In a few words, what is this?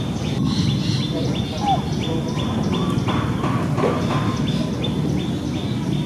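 chirping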